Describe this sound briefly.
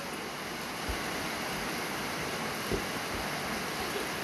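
Rain falling steadily on a wet yard, a constant rushing hiss, with water pouring off a roof edge.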